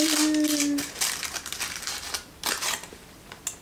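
Crinkling and rustling of a Ferrero Rocher's plastic box and gold foil wrapper being opened, in irregular bursts that thin out near the end. A woman's held hum runs under the first second.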